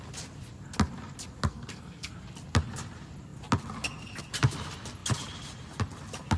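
Basketball dribbled on an outdoor hard court: a series of irregularly spaced bounces, with a brief high squeak about four seconds in.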